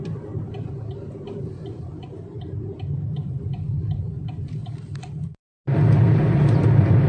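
A car's turn-signal indicator clicking steadily, about three clicks a second, over the low hum of the engine idling inside the cabin. About five and a half seconds in, the sound cuts out for a moment and comes back as louder engine and road noise from the car driving on.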